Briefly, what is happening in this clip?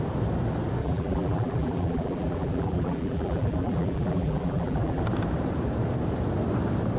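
Steady outdoor background rumble, heaviest in the low range, with no distinct events.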